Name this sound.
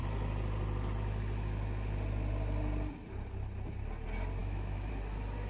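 backhoe loader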